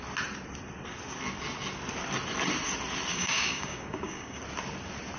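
A few light clicks and knocks of handling as a ventilator's pleated bellows is worked onto its mounting base, the loudest about three and a half seconds in.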